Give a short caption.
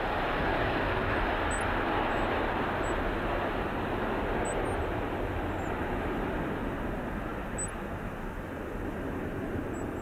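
Boeing 777-200's twin jet engines at takeoff thrust as the airliner rolls, lifts off and climbs away. A loud, dense engine noise carries a thin whine that slowly falls in pitch.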